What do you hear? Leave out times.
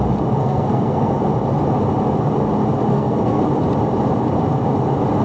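Steady roar of jet engines and rushing air inside an airliner cabin, heard at a window seat.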